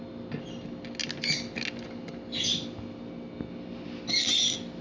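Small hard items, cloves, clicking as they are dropped into a glass bottle, a quick run of light clicks about a second in. Two short, high-pitched chirps come near the middle and near the end, the second the loudest.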